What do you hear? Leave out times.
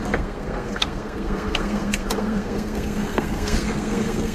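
Mountain bike being ridden along a dirt trail: a steady low rumble and hum from tyres and motion, with frequent sharp rattling clicks from the bike.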